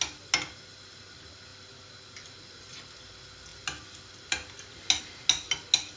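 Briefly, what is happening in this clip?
A metal spoon clinking sharply against a glass mixing bowl and pan rim as fritter batter is scooped, in three bursts of several clinks each. Underneath, the steady low sizzle of zucchini fritters frying in hot oil.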